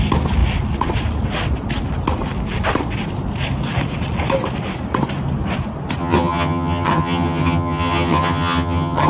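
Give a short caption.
Tennis balls struck by racquets in a fast volley exchange at the net.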